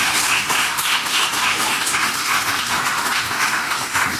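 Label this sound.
applause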